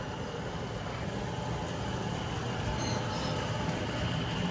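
A steady low hum with a hiss, with brief faint high tones about three seconds in.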